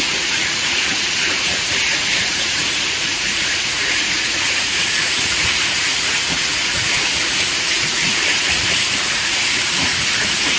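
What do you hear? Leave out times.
Mahindra backhoe loader's diesel engine running under load as the machine pushes and levels soil with its front bucket, heard as a steady, noisy rumble.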